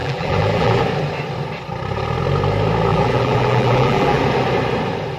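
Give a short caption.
JCB backhoe loader's diesel engine working under load as the front bucket pushes earth, its pitch rising and falling with the throttle and the revs dropping briefly several times.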